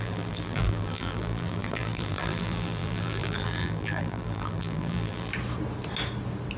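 A child chewing a mouthful of food quietly, with scattered small clicks, a soft low thump about half a second in, and a faint steady low hum under it all.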